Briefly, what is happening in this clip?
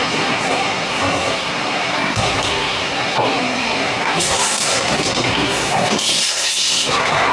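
Niigata SPN-50 horizontal machining center's automatic tool changer swapping the tool in the spindle: clicks and knocks over steady machine noise.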